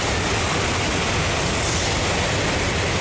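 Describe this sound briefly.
Shinkansen bullet train passing at speed.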